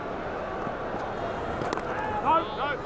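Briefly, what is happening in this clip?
Steady murmur of a cricket stadium crowd heard through a live broadcast feed.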